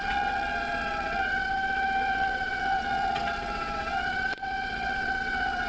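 A siren sounding in a steady, repeating pattern: its two held tones dip and glide back up about every two and a half to three seconds. Its sound briefly cuts out about four and a half seconds in.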